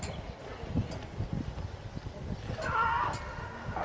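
A few faint knocks, then about three seconds in a short, drawn-out shout from a person's voice.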